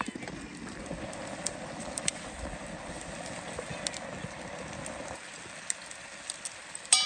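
Wood fire crackling under a pot of stew on a grill. Near the end comes one short, loud, ringing clatter.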